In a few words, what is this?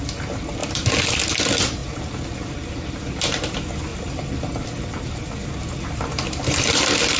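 plastic bag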